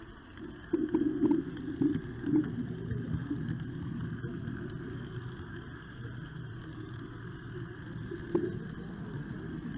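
Model train running noise heard from a camera riding on the train: a steady rumble and rattle of wheels on the track, with louder jolting rattles a little over half a second in and a few sharp clicks, one near the end.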